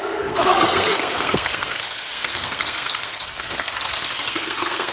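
Electric gel ball blasters firing in rapid, continuous bursts, a fast rattle of shots that starts about half a second in.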